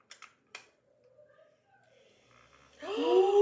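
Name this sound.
battery compartment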